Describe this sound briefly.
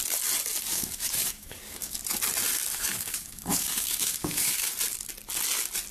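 Clear plastic shrink-wrap film crinkling and tearing as hands pull it off a cardboard box, in repeated bursts with brief pauses.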